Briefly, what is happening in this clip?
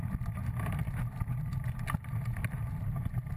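Steady low rumble of a vehicle ridden fast along a leaf-covered dirt trail, with a few sharp knocks from bumps in the track.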